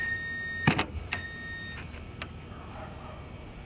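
Power drill driving a Phillips screw down: a steady high motor whine that stops with a click about a second in, then a second short run of under a second to snug the screw.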